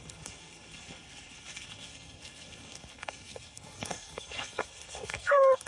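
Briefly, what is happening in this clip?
Beagle hounds baying while running a trail.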